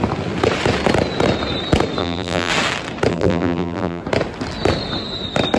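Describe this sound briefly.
Fireworks and firecrackers going off in rapid, unbroken succession, sharp bangs overlapping with crackling and hiss.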